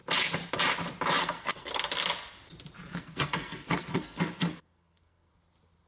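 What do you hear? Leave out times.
A rapid, irregular run of plastic clicks and rattles from hands working at an Audi rear wiper motor, its wiring connectors and housing on the underside of the tailgate.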